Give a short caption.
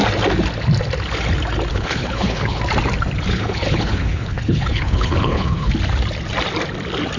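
Water lapping and sloshing against the hull of a drifting fishing boat, with a steady low rumble and scattered small knocks and clicks.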